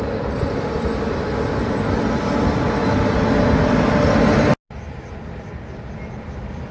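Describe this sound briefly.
Škoda-built 'Plehács' electric locomotives hauling freight trains, their running noise growing steadily louder as each train approaches.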